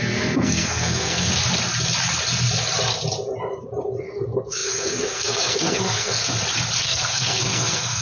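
Water from a kitchen tap running into a sink as something is washed under it. It starts with a click a little under half a second in, stops for about a second and a half near the middle, then runs again.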